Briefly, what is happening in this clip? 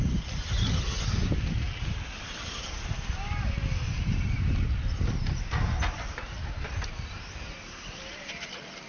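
Electric RC touring car's brushed motor whining, its pitch rising and falling with the throttle as the car laps the track.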